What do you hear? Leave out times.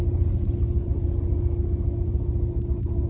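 A Ford car's engine idling while the car stands still, heard from inside the cabin: a steady low rumble with a constant hum.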